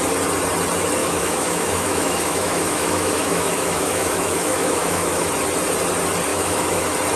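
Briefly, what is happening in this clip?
Water spraying steadily from a handheld shower head, a constant even hiss of running water.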